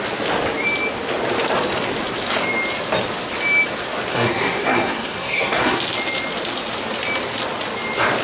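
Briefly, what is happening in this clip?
Steady rain with scattered heavier drips, over the low rolling of a slow freight train of loaded flatcars passing along the platform.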